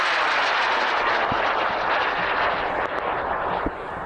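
High-power rocket motor burning as the rocket climbs after lift-off: a loud, steady rushing noise with a sweeping, phasing quality, easing off a little near the end.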